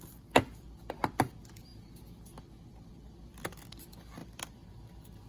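Small cardboard boxes of diecast model cars being handled: a few sharp taps and scrapes as they are picked up and knocked together, the loudest near the start, over a low steady hum.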